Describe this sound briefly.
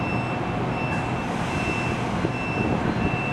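NJ Transit multilevel push-pull train with an ALP-45A locomotive running at the platform: a steady low hum and rumble, with a high beep repeating evenly throughout and a few short clunks.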